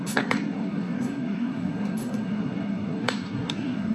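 A few light clicks and clinks of spice bottles being handled on the kitchen counter, over a steady low hum.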